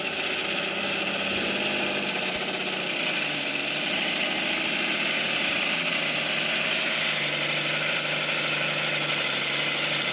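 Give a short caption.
PhilTech V12, a 108 cc liquid-cooled two-stroke glow-plug model aircraft engine, running at idle just after firing up, turning a four-blade propeller.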